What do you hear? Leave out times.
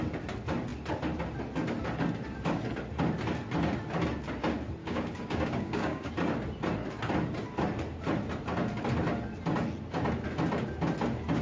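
Big raindrops drumming on the roof overhead, a dense, irregular patter that goes on without a break.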